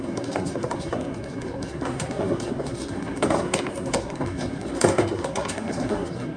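Rods of a 1962 Munro H-29 table hockey game being pushed and turned so the player figures run around their slots: a steady rattling scrape with many small clicks, louder about three and five seconds in.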